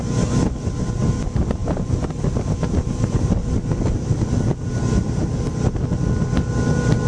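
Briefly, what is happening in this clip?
Motorboat engine running at a steady towing speed, an unbroken drone with rushing wind buffeting the microphone over it.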